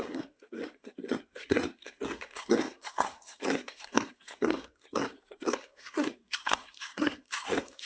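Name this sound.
ice chewing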